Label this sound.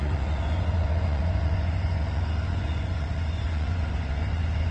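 truck engine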